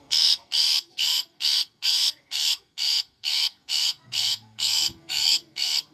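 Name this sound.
shrike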